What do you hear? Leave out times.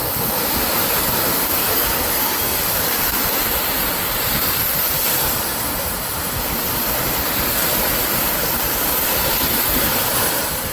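Small waves breaking and washing up a sandy beach, a steady surf wash that swells and eases as each wave comes in, with wind buffeting the microphone.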